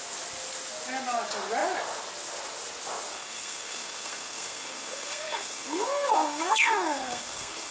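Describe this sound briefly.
Aviary misting nozzles spraying with a steady high hiss, while pet parrots give short warbling, pitch-bending squawks and chatter now and then.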